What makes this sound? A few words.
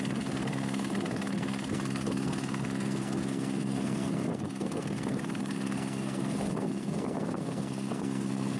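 helicopter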